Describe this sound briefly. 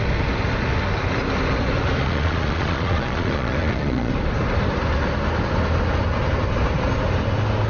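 Truck engine running steadily, a low hum under a constant rumble.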